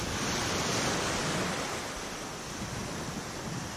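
Small sea waves breaking and foaming water washing over the shallows, a steady rush that swells and eases.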